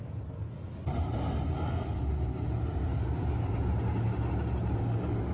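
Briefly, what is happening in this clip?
A field of dirt late model race cars running around a dirt oval, their V8 engines a deep, continuous rumble.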